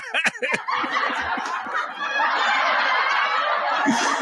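Laughter: a quick run of short bursts in the first second, then about three and a half seconds of dense, continuous laughing.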